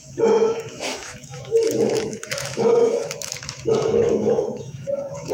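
Dog barking repeatedly in a shelter kennel, about one bark a second.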